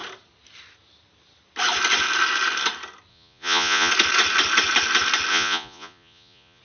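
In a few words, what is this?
motorcycle starter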